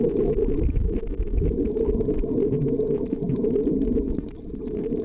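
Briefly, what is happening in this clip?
Muffled underwater rumble of water moving around a submerged camera in its waterproof housing.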